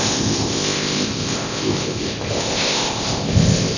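A chalkboard duster wiping chalk off a board, a dry scrubbing hiss in quick back-and-forth strokes, about three a second.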